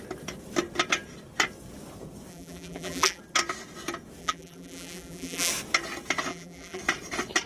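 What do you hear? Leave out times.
Clutch disc and steel clutch cover being handled and fitted against the flywheel: irregular light metal clinks, taps and scrapes.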